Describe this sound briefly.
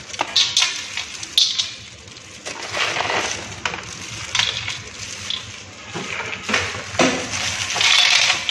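Gloved hands tossing a pennywort and peanut salad in a stainless steel bowl: plastic gloves crinkling, leaves rustling and peanuts clicking against the metal in an irregular run of crackles.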